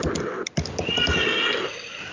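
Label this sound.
keyboard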